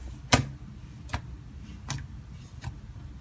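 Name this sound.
slime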